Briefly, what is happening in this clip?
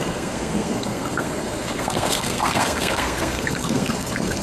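River water splashing and trickling as people move in it: a faint steady hiss.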